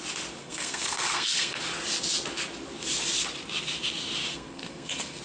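A sheet of paper rustling and sliding on a tabletop as it is folded and creased by hand to make a paper airplane, in several noisy bursts, with two short sharp ticks near the end.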